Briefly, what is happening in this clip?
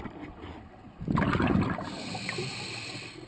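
Scuba diver breathing through a regulator underwater.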